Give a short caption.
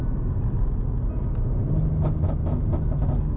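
BMW G80 M3's tuned twin-turbo inline-six heard from inside the cabin, cruising steadily in traffic with road noise.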